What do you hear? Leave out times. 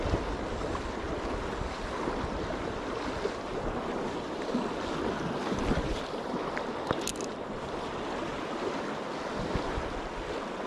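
River Tweed flowing: a steady rush of water, with wind buffeting the microphone at times.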